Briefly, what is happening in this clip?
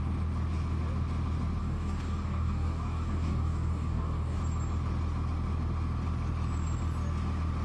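The Cummins ISC inline-six diesel of a 2002 Blue Bird CS transit bus, running at one steady engine speed, heard from inside the passenger cabin. A steady higher whine sits over the low engine drone.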